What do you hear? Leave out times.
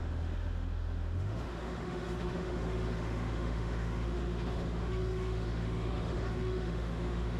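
Mini excavator's diesel engine running steadily close to the microphone while the excavator digs and dumps soil.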